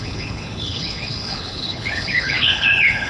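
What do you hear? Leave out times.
Orange-headed thrush (anis merah) singing in three separate bouts of varied, rich whistled phrases.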